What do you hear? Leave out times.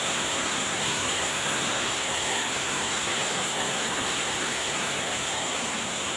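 Waterfall and stream water rushing in a steady, unbroken roar.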